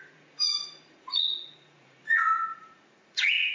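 African grey parrot whistling: a run of five short, clear whistles, some sliding down in pitch, the last a quick upward sweep.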